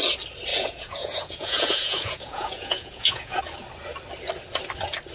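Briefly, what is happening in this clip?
Close-miked eating sounds: chewing and wet mouth noises, with scattered light clicks of chopsticks and spoons against glass bowls.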